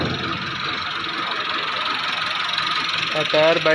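A sharp tap of a hand on the thresher's painted sheet-metal panel right at the start, over a steady background drone. A man's voice begins near the end.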